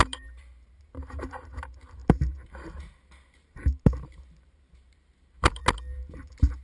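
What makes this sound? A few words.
paintball marker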